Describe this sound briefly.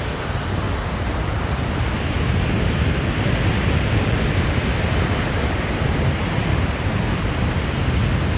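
Ocean surf washing up on a beach.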